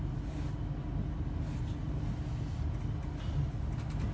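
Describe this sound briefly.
A train's steady low engine or traction drone, with a few faint clicks and knocks over it.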